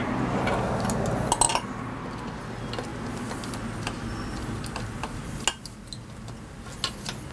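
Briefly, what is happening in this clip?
Irregular metallic clicks and clinks of a socket wrench on the bolts of an outboard motor's lower unit as they are tightened.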